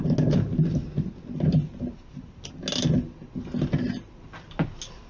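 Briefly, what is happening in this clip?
Scattered metal clicks and knocks of tools and a bicycle wheel being handled in a bench vise.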